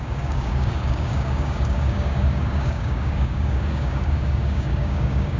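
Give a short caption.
Powered sprayer running steadily while spraying mold cleaner through a long wand.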